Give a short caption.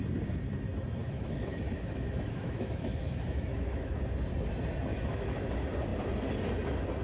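Freight train of boxcars, tank cars and covered hoppers rolling past at close range: a steady, loud noise of steel wheels running on rail.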